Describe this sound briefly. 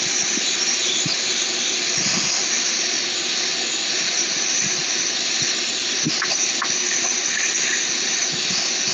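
Iwata Eclipse airbrush spraying paint, a faint steady hiss of air.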